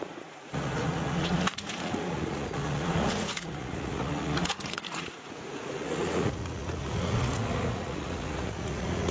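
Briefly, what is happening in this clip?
A car tyre rolling slowly over packaged snacks and brittle items on asphalt, crunching and cracking them in several separate crushes.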